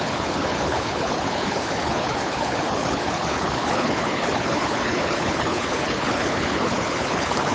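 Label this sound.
river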